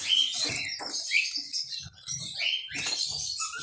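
Small caged finches giving short squeaky chirps several times, with the light knocks and flutter of a bird hopping about the perch and wire cage.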